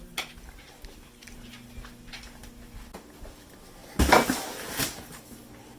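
A cardboard shipping box set down on a tiled counter about four seconds in: a sudden thump, then about a second of cardboard scraping and rustling, ending in a second knock.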